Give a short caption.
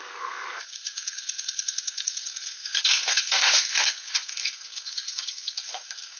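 Power-driven wire cup brush scouring rust off the steel lid of an oil bath air filter.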